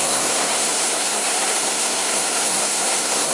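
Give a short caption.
Automatic cable clip and nail assembly machine running with a steady hiss.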